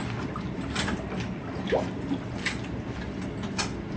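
Bathwater sloshing in a full tub as a child moves around lying in it, with scattered small splashes and drips.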